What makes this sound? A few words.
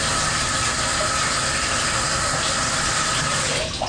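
running water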